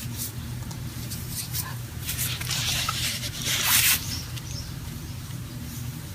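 Mixed-hair calligraphy brush dragged across thick double-layer gasenshi paper, a soft papery swish from about two and a half to four seconds in, with a few faint ticks near the start. A steady low hum runs underneath.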